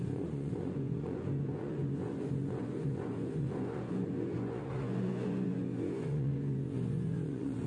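Yamaha NMAX scooter's single-cylinder engine running through its stock muffler that has been gutted and had its outlet hole enlarged. The throttle is blipped a few times around the middle, so the pitch rises and falls.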